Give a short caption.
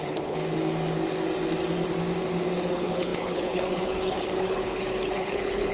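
Electric-locomotive running sound from a KATO Sound Box for an EF64 starting off: a steady hum.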